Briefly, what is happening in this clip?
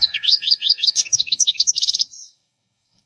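European goldfinch singing.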